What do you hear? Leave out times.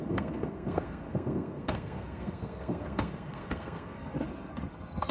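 Fireworks going off: a string of sharp bangs over a continuous low rumble, with thin whistles that fall in pitch.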